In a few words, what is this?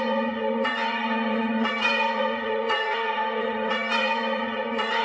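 church bell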